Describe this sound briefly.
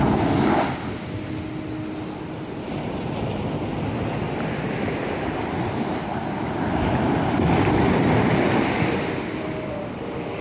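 Small waves breaking and washing up a sandy beach.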